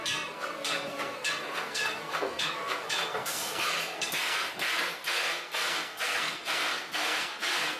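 Steam locomotive Mississippi of the Western River Railroad giving off rhythmic steam chuffs with hiss, about two a second, growing much louder about three and a half seconds in as the locomotive draws close.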